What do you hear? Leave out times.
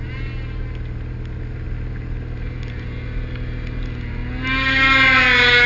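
Snowmobile engine: a low, steady hum.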